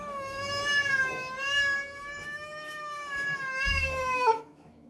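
A cat giving one long, drawn-out yowl, wavering slightly, that drops in pitch and breaks off about four and a half seconds in: an angry protest at being held for a bath.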